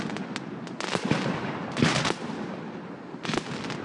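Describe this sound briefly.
Fireworks display: aerial shells bursting one after another with sharp bangs and crackling.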